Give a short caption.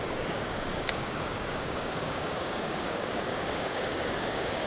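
Creek water rushing steadily over shallow riffles.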